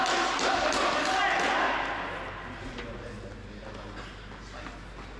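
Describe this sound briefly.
Players' shouts and calls over the thuds of a futsal ball being kicked and bouncing on a hard indoor court, echoing in a large sports hall.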